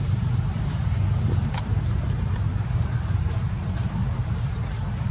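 Steady low outdoor rumble with a thin, steady high whine above it, and a single sharp click about one and a half seconds in.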